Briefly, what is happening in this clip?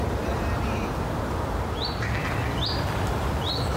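A bird calling.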